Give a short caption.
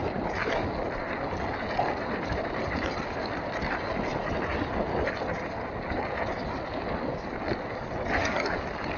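Wind rushing over the camera microphone and mountain bike tyres rolling fast on a dirt track. Now and then there are short knocks and rattles from the bike going over bumps.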